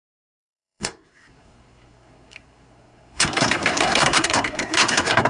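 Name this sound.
pinball machine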